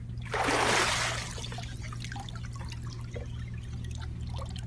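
A person is lifted back up out of swimming-pool water after full immersion: a short rush of splashing water about half a second in, then water dripping and trickling off her body back into the pool.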